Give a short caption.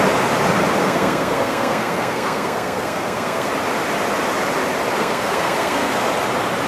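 Ocean surf washing and breaking steadily, with some wind on the microphone.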